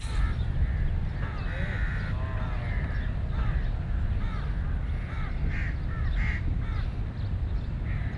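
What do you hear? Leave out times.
Birds calling over and over, with a low steady background rumble.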